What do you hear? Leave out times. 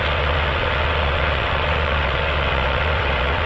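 Diesel engine of a railway maintenance-of-way track machine running steadily at low revs.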